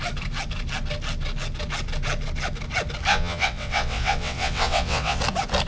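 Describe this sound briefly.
Butcher's hand bone saw cutting through a pig's shoulder blade (scapula), in quick, steady back-and-forth strokes.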